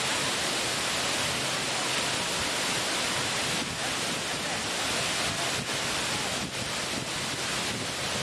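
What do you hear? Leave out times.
Loud, steady rush of water, an even noise with no rise and fall.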